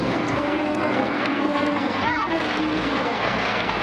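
Two Yak-52 aerobatic trainers flying overhead in formation, their nine-cylinder M-14P radial engines and propellers making a steady drone.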